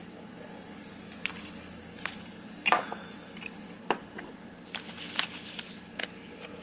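Small objects handled on a tray: scattered light clicks and knocks, with one sharper clink that rings briefly about two and a half seconds in as a small bottle is set down. Near the end a zip-lock plastic bag is handled, with a run of small crackles and clicks.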